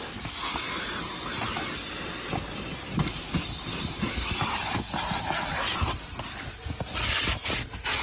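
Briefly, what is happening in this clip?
Vacuum cleaner running with a steady hiss and a faint motor hum while cleaning out a car's interior.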